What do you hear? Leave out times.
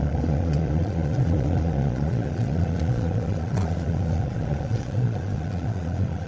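A car driving, heard as a steady low engine and road rumble that swells and eases gently. A few short clicks sound through it.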